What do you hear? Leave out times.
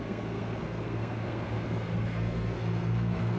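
Heritage passenger carriages of a steam excursion train rolling past at speed, their wheels clattering over the rail joints.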